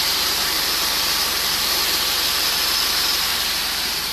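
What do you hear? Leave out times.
A high-compression diesel engine converted to run on woodgas, running steadily at about 3000 rpm under a 1.5 kW load.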